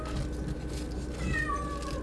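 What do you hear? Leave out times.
A series of sharp clicks and knocks.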